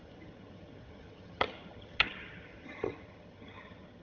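Snooker shot: the cue tip strikes the cue ball, and just over half a second later the cue ball hits an object ball with a sharp, ringing click, the loudest sound. A softer knock of a ball follows about a second after that.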